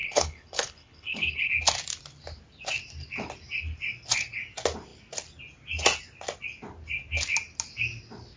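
A caged spotted dove preening close to the microphone: irregular sharp clicks and feather rustles, a few each second. Short high chirps of birds are heard between them.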